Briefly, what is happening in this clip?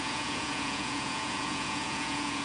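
A sawmill band saw running and cutting timber as boards are fed through it: a steady machine hum and whine over a hiss, and the high part of the hiss shifts a few times.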